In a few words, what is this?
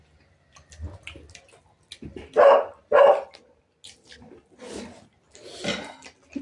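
dog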